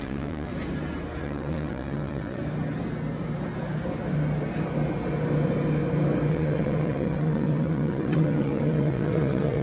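Hobart H600 planetary mixer's three-phase motor and gearbox running unloaded with an empty bowl: a steady hum with a fainter higher tone above it.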